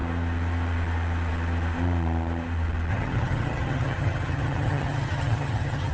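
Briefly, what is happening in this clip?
2021 Mazda 3 Turbo's 2.5-litre turbocharged four-cylinder running through a Corksport cat-back exhaust with a Vibrant resonator, cruising with a steady low drone.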